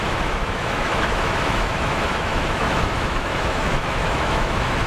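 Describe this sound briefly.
Steady rushing of fire-hose water streams under a constant engine-like hum.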